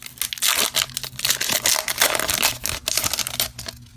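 Foil trading-card pack wrapper torn open and crinkled by hand: a dense run of sharp crackling that stops shortly before the end.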